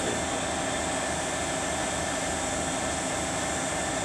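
Freightliner Class 66 diesel locomotive's EMD two-stroke V12 engine running with a steady drone.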